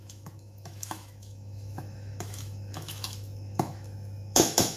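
Metal spoon stirring thick whipped yogurt and crushed pistachios in a stainless steel bowl: irregular light clicks and scrapes of spoon on steel, with a few louder knocks near the end, over a low steady hum.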